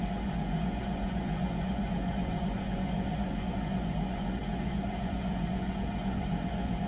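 Washing machine drum spinning at low speed, around 200 rpm, with a steady motor and drum drone heard from inside the drum.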